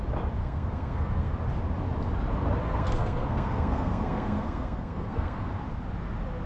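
City street ambience: a steady rumble of traffic with faint voices of passers-by.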